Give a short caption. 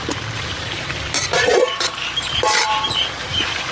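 Pork and radish curry sizzling in a metal pan as a metal spatula stirs it.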